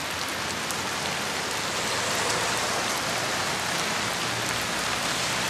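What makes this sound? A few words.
hiss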